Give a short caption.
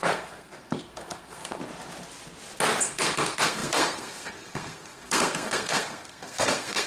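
Yellow plastic-and-tape shipping wrap around a guitar package, crinkling and ripping as it is pulled open by hand: irregular rustling with sharp crackles, in several loud spells.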